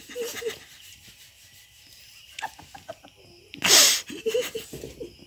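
A person's breathy, wheezy laughter, with one sudden loud burst of breath about four seconds in.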